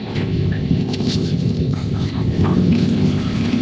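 A motor vehicle's engine running with a steady low hum that grows somewhat louder toward the end, with a few light clicks over it.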